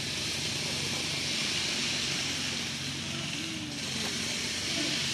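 Steady outdoor background: a constant high hiss over a low, even hum. A short rising whistle sounds right at the start.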